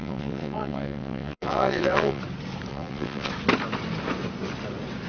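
Steady low hum of an engine running, under a man's short spoken phrases, with a couple of sharp knocks about three and a half seconds in.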